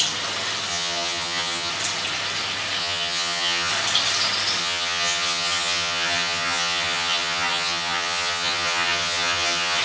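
Batter-coated chicken pieces deep-frying in hot oil: a steady sizzle with many fine crackles and pops.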